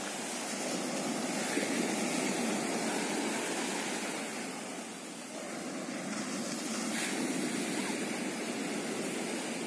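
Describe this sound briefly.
Sea surf breaking and foaming up a sandy beach.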